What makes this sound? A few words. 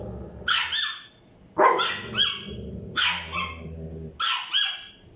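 dog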